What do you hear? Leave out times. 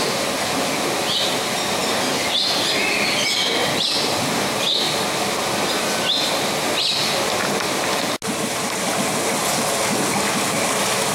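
Steady rush of a stream with birds calling over it.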